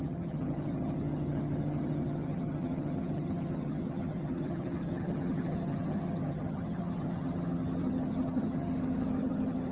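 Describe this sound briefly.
Detroit Diesel 12V149 turbocharged two-stroke V12 marine diesel running steadily on a test stand.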